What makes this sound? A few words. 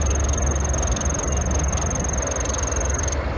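freight train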